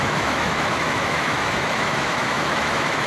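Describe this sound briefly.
Heavy monsoon downpour: dense, steady rain pouring onto trees, grass and a paved road.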